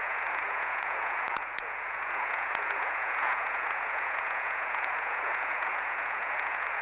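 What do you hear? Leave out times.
Sommerkamp CB transceiver hissing with an open channel: steady radio static with scattered clicks and crackles.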